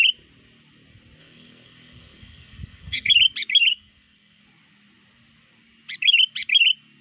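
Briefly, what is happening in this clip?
Sooty-headed bulbul (kutilang) calling to rivals.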